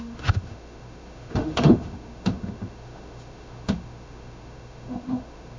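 A few scattered light knocks and clicks, about half a second to two seconds apart: handling noise from tweezers and hands against a plastic snake enclosure.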